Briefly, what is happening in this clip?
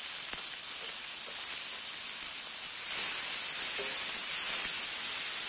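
Chopped onions hitting hot oil in a non-stick kadai and sizzling steadily as they fry; the sizzle starts suddenly as the onions go in.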